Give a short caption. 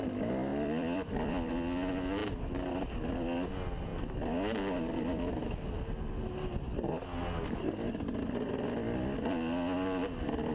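KTM SX 250 two-stroke single-cylinder motocross engine revving up and down under way, its pitch rising and falling again and again through acceleration and gear changes, heard from the rider's helmet.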